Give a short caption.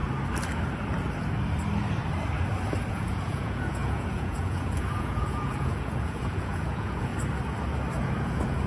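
Steady background rumble of traffic and market bustle, with a few faint clicks.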